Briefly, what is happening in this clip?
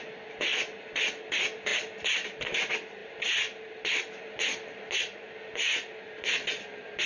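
Paring knife slicing through a printed paper page in test cuts of its edge: a long slicing hiss.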